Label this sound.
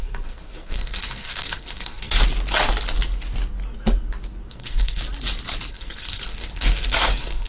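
card pack wrapper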